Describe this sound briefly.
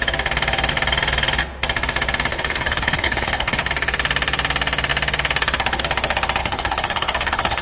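Hydraulic rock breaker on a Komatsu PC78US-6 excavator hammering a boulder in a rapid, continuous rattle.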